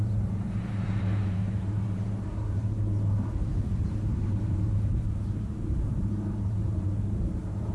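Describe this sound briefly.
Steady low engine drone holding a constant pitch, with wind rumbling on the microphone.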